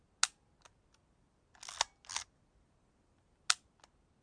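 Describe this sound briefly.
Vintage film camera being operated over and over: a sharp shutter click.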